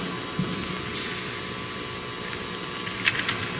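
Low, steady room noise with a faint hum, and a few light clicks about three and a half seconds in as a gilt metal chalice and paten are set down on the altar.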